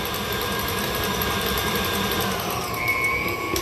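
KitchenAid Classic Plus stand mixer running steadily, its flat beater creaming butter and sugar in a stainless steel bowl. The motor's pitch slides down about two and a half seconds in as the speed is turned down.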